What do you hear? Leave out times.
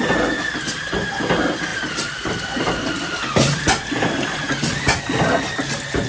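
Blackstone hit-and-miss engine running.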